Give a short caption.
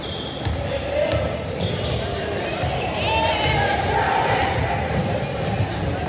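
Basketball game sounds in a gymnasium: a ball bouncing on the hardwood floor and short sneaker squeaks, under indistinct chatter from players and spectators, all echoing in the hall.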